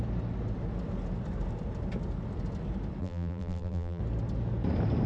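Four-wheel-drive vehicle driving on a gravel road, heard from inside the cab: a steady engine hum under tyre and road noise. The noise jumps louder a little before the end.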